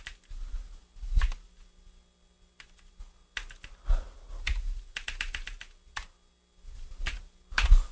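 Typing on a computer keyboard: short bursts of rapid keystrokes separated by brief pauses.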